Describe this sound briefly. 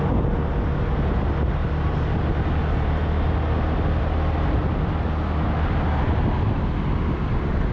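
Loud wind noise on the microphone with vehicle road noise, as heard while riding a motorbike.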